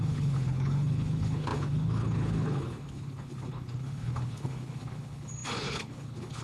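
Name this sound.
SUV engine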